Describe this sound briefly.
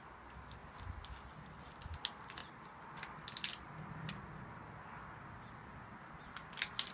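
Light crackles and clicks from a paper sachet being handled and tapped as buffer powder is emptied into a plastic bottle of water.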